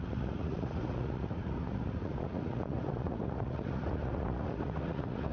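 Steady low rumble of fire apparatus diesel engines idling in the station bays, mixed with wind buffeting the microphone.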